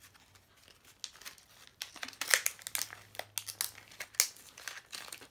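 Plastic packaging of a squishy keychain crinkling as it is handled and pulled open, irregular crackles starting about half a second in.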